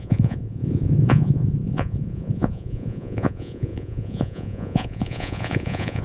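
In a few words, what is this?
knife chopping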